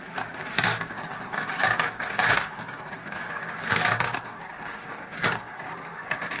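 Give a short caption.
Marbles rolling and circling in clear plastic marble-run funnels, a steady rolling rattle with frequent clicks as they knock together and drop into the tubes.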